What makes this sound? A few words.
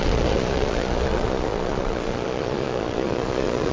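sea waves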